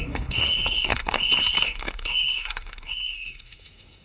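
A high, steady whistle-like tone sounding five times, each about half a second long, over a low hum and scattered clicks in a film soundtrack. It fades out near the end.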